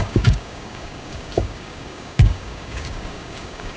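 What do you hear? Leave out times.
Fiskars X25 splitting axe striking and splitting firewood on a chopping block.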